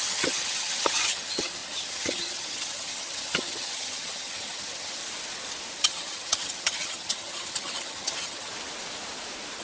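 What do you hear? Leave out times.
Pork frying in a wok, a steady sizzle that slowly dies down, with a wooden spatula stirring and scraping against the metal pan in short irregular clicks.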